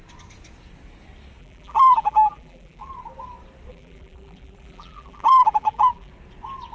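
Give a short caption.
Zebra dove (perkutut) cooing.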